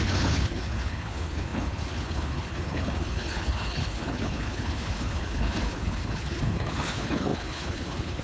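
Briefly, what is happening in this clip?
A Norfolk Southern freight train passing.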